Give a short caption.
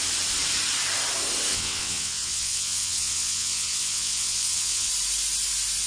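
Spray foam insulation gun hissing steadily as it sprays polyurethane foam onto a wall.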